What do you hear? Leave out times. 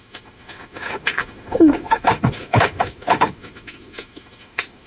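Close-up chewing of a mouthful of rice, dal and saag greens eaten by hand, with irregular wet mouth clicks and smacks.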